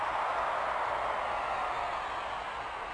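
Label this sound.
applause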